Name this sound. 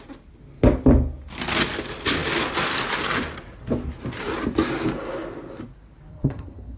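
paper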